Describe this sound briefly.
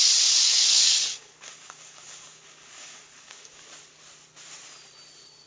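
Cobra hissing.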